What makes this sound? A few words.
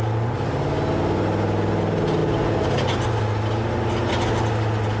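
race truck engine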